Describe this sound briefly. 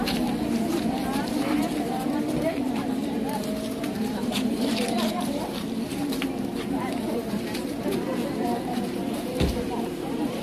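Many women's voices talking and greeting at once: overlapping, indistinct chatter over a steady hum.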